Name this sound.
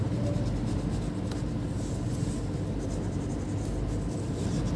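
rubbing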